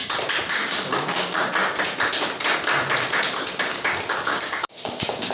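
A small group of people clapping, dense and irregular, breaking off abruptly near the end and then going on more thinly.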